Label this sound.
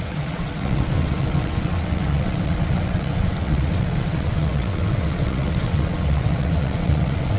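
engine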